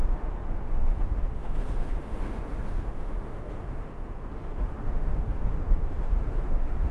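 Steady rushing outdoor noise with a low rumble that comes and goes, growing louder near the end.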